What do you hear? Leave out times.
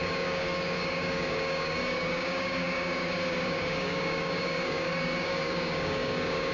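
Syma X5C quadcopter's small brushed motors and propellers whining in flight, heard close up from the drone's own onboard camera.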